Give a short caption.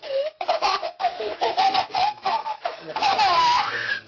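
Young child laughing hard in long runs of high, breathless belly laughs, loud enough to clip.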